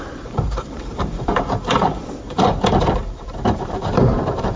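Hands plugging heater control wire connectors together under a car's dash: scattered clicks and rattles of plastic connectors and wires being handled, with one sharp click about four seconds in.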